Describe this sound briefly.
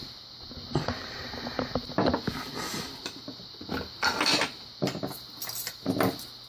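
Handling of a brass lock cylinder: it is taken out of a bench vise and set down on a wooden bench and into a wooden tray. This gives a string of irregular clicks, knocks and small metallic clinks.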